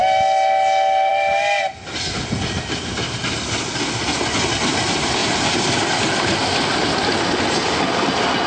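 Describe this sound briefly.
A steam locomotive whistle blows two blasts, a chord of several close tones.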